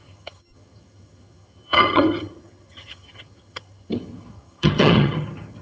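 Microwave oven being loaded and shut: a sharp clack with a short ring about two seconds in, a few small clicks and a knock, then the loudest clunk about five seconds in as the microwave door is closed.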